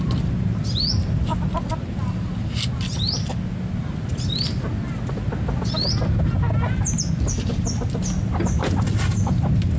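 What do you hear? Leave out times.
Chickens clucking.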